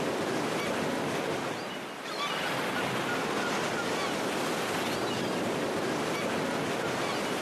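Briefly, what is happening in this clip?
Ocean surf.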